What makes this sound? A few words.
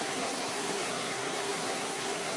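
exhaust fan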